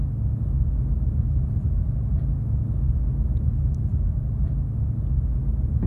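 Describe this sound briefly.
A steady low rumble with a few faint scattered clicks.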